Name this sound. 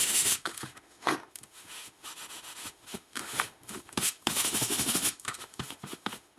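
sanding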